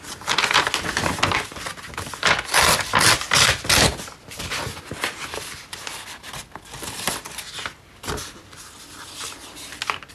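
Sheets of paper rustling and crinkling as they are picked up and handled, loudest in the first four seconds and fainter after.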